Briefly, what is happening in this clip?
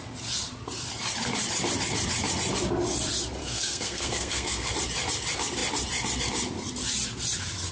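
Wire whisk beating thick cake batter in a bowl, its wires scraping and swishing against the bowl in quick, even strokes.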